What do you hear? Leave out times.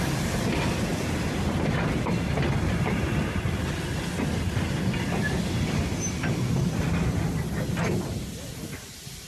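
Freight wagons rolling slowly along the track: a low rumble with irregular clicks and clunks from the wheels and couplings.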